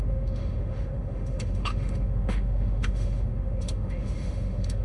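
Mouth sounds of a man eating a chocolate milkshake off a spoon: soft wet smacking with about half a dozen short, sharp lip clicks, over a steady low hum.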